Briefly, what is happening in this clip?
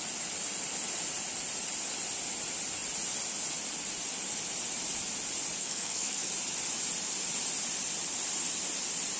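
Large waterfall in full spate with snowmelt, a steady rush of falling water.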